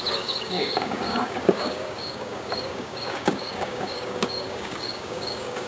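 Honey bees buzzing faintly, with a high chirp repeating about twice a second and a few sharp clicks from equipment being handled.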